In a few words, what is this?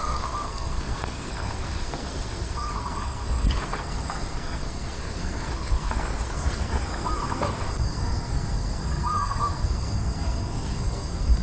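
bird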